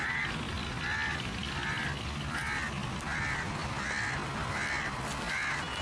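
A crow cawing over and over in a steady series, about eight short harsh calls spaced roughly three quarters of a second apart.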